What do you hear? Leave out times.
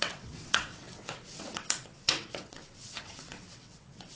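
Black plastic pipe and its fittings being handled and worked by hand.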